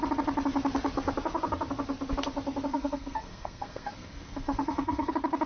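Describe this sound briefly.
Ferret calling.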